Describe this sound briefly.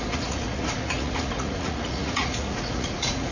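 Scattered soft clicks of chopsticks picking tteokbokki from a metal tray, with quiet chewing, at irregular intervals.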